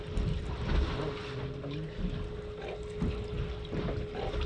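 Wind buffeting the microphone aboard a boat at sea, over a thin steady hum and a sharp click near the end.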